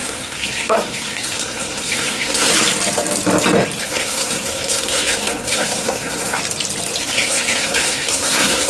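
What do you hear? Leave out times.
Kitchen tap running into a stainless steel sink while blanched chicken bones are rinsed under it, with a few sharp knocks against the metal.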